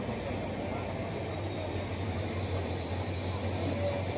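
Passenger express coaches rolling slowly past as the train departs: a steady low rumble with a faint high whine that slowly drops in pitch.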